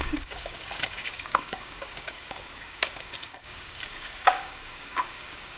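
Chocolate milk tea poured from a plastic measuring jug into a plastic cup over tapioca pearls: faint liquid splashing with a few light clicks of plastic cup and jug, the loudest about four and a half seconds in.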